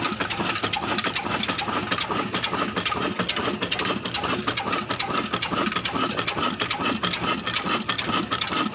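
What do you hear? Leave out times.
Old black stationary diesel oil engine with a large flywheel running steadily, with a fast, even mechanical clatter and a steady high whine.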